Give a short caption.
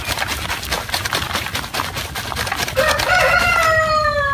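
Rapid rattling and scraping as compost is shaken back and forth on a hanging wooden-framed screen sifter.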